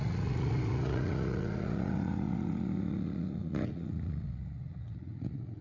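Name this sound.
ATV engine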